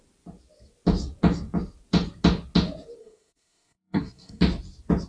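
Chalk tapping and scratching on a chalkboard as words are written: a run of about six short knocks starting about half a second in, then a second run of four or five near the end.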